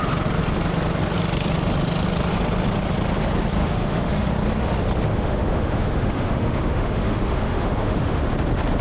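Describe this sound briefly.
Onboard sound of an 18 hp super kart's engine running hard through a racing lap, its note rising and falling with the throttle.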